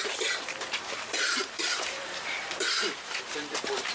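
People's voices in short, sharp bursts, four of them over a few seconds, with brief voiced sounds between.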